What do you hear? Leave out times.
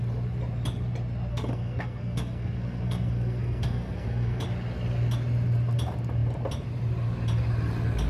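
A steady low engine hum.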